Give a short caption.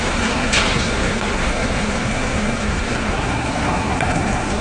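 Steady low engine-like rumble with a few faint sharp clicks.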